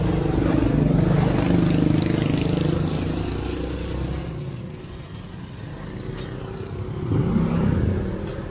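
Street traffic: a motor vehicle's engine passing close by, fading away after about four seconds, then a second engine passing near the end.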